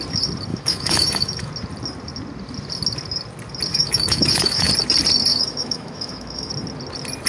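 Bicycle on a city street: the rear freewheel ticks fast and high while coasting, stopping and starting again, with sharp rattles and knocks from the bike as it rolls over bumps. The loudest knock comes near the end.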